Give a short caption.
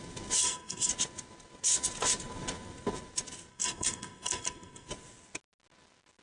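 Short crinkly rustles of a thin pre-creased wing-skin sheet being folded by hand along its creases, one after another.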